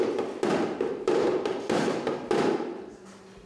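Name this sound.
frame drum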